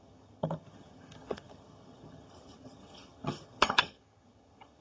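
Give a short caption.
Kitchen handling noises.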